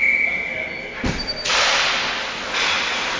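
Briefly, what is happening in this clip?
Ice hockey play in a rink.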